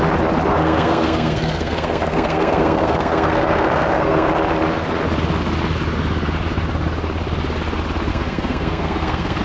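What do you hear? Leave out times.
UH-60 Black Hawk helicopter hovering low with a sling load, its rotor and twin turbines running steadily.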